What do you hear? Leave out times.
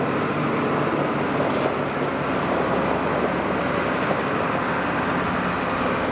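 Diesel farm tractor engines running.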